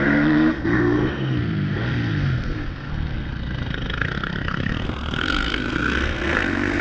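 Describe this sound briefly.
Motocross bike engine heard from on board, revving up and dropping back over and over through gear changes and corners.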